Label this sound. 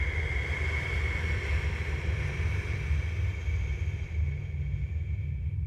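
breathing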